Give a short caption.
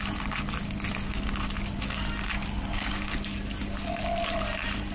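Irregular crunching and clicking.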